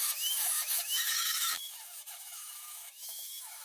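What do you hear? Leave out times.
Angle grinder grinding welds and slag off steel floor plates, its motor pitch repeatedly dipping and recovering as the disc bears on the metal.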